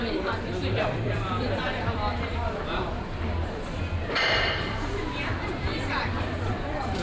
Tiantong Road, Shanghai - Shopping malls
Walking in the A small underground mall, Binaural recording, Zoom H6+ Soundman OKM II